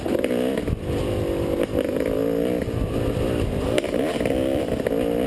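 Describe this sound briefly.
Dirt bike engine revving up and down over and over as the bike is ridden hard along a tight, winding single track, with scattered knocks and clatter from the bike over the bumps.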